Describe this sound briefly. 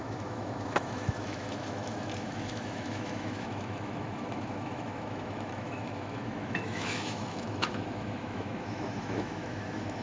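Paratha frying on a hot flat griddle: a steady soft sizzle.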